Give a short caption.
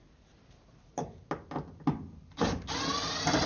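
Power screwdriver backing out the three screws of a dryer's lint duct.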